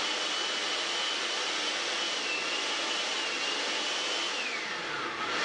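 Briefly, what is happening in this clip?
Countertop blender running at speed, a steady motor whine as it blends red pepper and onion into the lime mixture for a thick ceviche sauce.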